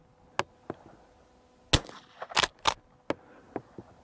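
Winchester 1890 slide-action rifle firing .22 WRF rounds. There is a sharp shot right at the start and another about two seconds in, each followed by a couple of quieter mechanical clacks as the action is cycled.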